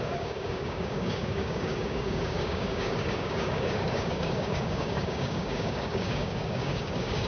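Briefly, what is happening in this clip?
A freight train's cars, tank cars and open-top hoppers, rolling past close by, their steel wheels clicking rapidly over the rail joints in a continuous clatter.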